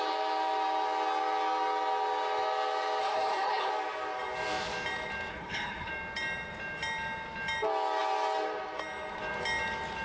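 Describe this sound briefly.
Norfolk Southern diesel locomotive's multi-chime air horn sounding the grade-crossing signal: two long blasts, a short one, and a final long one, over the low rumble of the approaching freight train.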